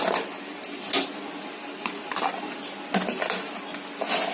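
Snap-on plastic lid being pressed down onto a plastic food tub: a run of irregular sharp plastic clicks and snaps as the rim seats, the loudest just after the start.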